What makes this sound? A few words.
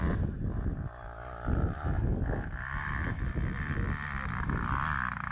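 motorcycle engine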